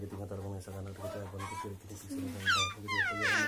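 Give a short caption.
A chicken calling in the background.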